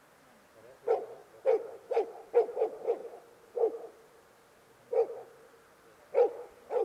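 One-year-old hunting dog bay-barking at a mock bear: about eleven short barks in irregular bursts. A quick run of six comes about a second in, followed by spaced single barks and a final group of three.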